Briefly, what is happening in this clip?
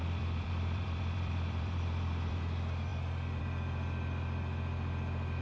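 John Deere tractor engines running steadily under load while pulling tillage implements, a loud low hum.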